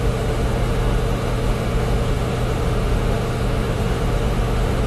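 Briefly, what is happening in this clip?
Steady low electrical hum with a faint constant tone over quiet room noise, with no distinct handling sounds.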